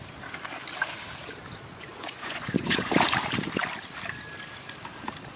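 Canal water splashing and sloshing as a plastic basin is dipped in and filled, with a louder stretch of splashing about two and a half seconds in.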